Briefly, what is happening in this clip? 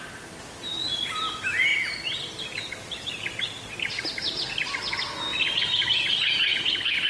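Dawn chorus: several birds singing and calling at once, short chirps and whistled notes at different pitches overlapping.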